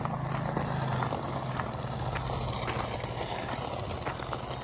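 Ford Bronco two-door running at low speed through a newly fitted AWE single side-exit cat-back exhaust, a steady low exhaust note, with tyres crunching on gravel as it rolls past.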